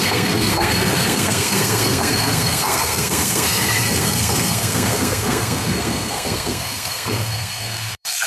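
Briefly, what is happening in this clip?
A 2-8-0 steam locomotive rolling slowly past close by: a loud, noisy rumble of its running gear and steam that gradually fades as it moves away.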